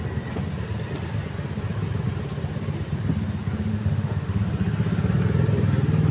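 Road traffic: a motor vehicle's engine running steadily, getting louder toward the end as it comes closer.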